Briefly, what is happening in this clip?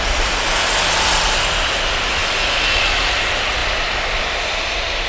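Jet airliner's twin turbofan engines at low taxi power: a steady jet whine and hiss.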